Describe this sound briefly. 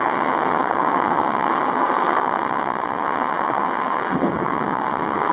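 Strong wind buffeting the microphone, mixed with the steady distant noise of a Boeing 777F's jet engines as the freighter slows on the runway after landing.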